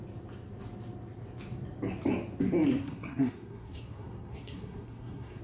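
Eating sounds of two people eating luchi with curry by hand: wet chewing and mouth-smacking clicks throughout. About two seconds in, a brief louder sound lasts about a second and a half.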